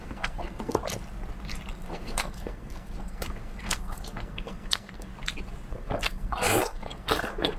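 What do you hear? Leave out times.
Close-miked eating: biting into and chewing meat-stuffed chili peppers, with crunches at irregular intervals and a few louder bites scattered through.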